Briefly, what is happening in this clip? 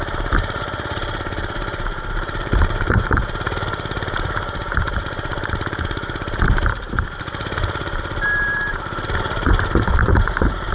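Manco Streaker mini bike's small engine running while riding over a bumpy dirt track, with frequent knocks and rattles from the bumps.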